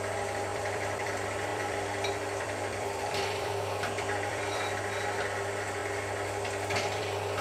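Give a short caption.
A few handling clicks.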